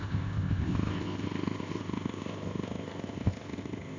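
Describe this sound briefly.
Road traffic heard from a moving bicycle: motorcycles and other motor vehicles running past.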